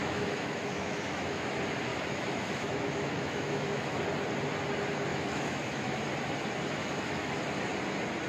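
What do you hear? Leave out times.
Steady machinery noise of a poultry slaughter line: overhead shackle conveyor running with a constant hiss and rumble and a faint steady hum underneath.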